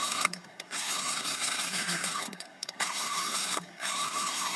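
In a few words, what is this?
sewing machine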